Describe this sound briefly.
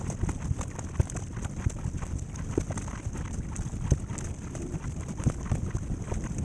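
Paddle strokes from a double-bladed paddle splashing into the sea beside a racing surfski, with water washing along the hull and wind buffeting the microphone.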